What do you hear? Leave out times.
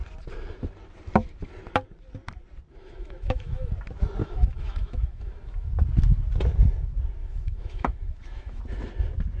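Hikers climbing stone steps: scattered sharp clicks of trekking-pole tips striking stone over footsteps and scuffing.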